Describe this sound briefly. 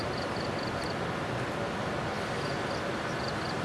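Steady low hum from a stationary 45-ton electric locomotive standing coupled to its freight train, with insects chirping rhythmically in the grass.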